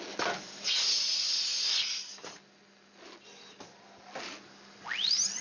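Kimla CNC router starting its program with knocks and clunks from the head, then a hiss of compressed air lasting about a second, as in an automatic tool change. Near the end the spindle starts spinning up with a rising whine.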